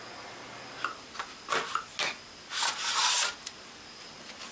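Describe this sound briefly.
Thin metal foil handled and cut with scissors by hand.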